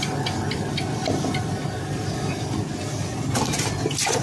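Steady low drone of a wooden boat's motor running out on the water, with a few sharp clicks and knocks about three and a half to four seconds in.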